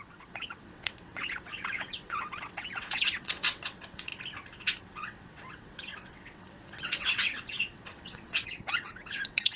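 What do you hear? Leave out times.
Pet budgerigars (parakeets) chirping and trilling, a busy run of chatter mixed with sharp squawks.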